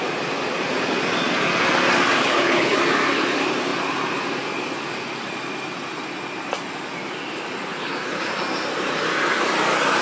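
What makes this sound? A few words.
traffic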